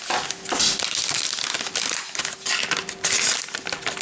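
A stand-up plastic dog-treat pouch being torn open at the top and pulled apart by hand, crinkling in quick bursts of crackles.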